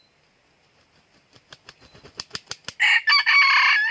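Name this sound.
rooster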